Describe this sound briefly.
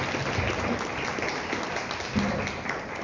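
Audience applauding.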